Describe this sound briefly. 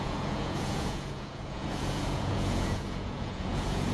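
Automatic filter-bag sewing production line running.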